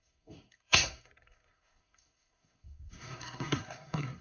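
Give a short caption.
Two sharp knocks as a phone and plastic accessory boxes are set down on a hard tabletop.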